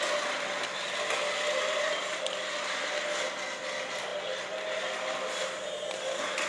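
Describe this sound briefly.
Small electric gear motors of remote-control toy dinosaurs whirring steadily, with a constant whine running through the sound.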